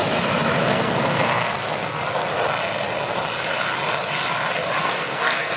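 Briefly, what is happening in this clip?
Two Eurofighter Typhoons taking off in formation, their twin EJ200 turbofans in afterburner: loud, steady jet noise.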